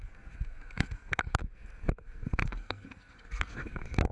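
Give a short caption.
Irregular clicks, knocks and rubbing close to a camera being handled or bumped, over a low steady hum.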